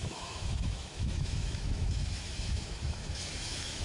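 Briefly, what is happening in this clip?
Wind buffeting the microphone in irregular gusts, over a steady hiss from burger patties sizzling on a small charcoal grill.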